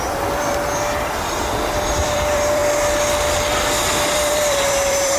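Electric ducted fan of an Arrows Hobby BAE Hawk model jet whining in flight: one steady tone that dips slightly in pitch about four and a half seconds in and grows louder toward the end, over low wind rumble.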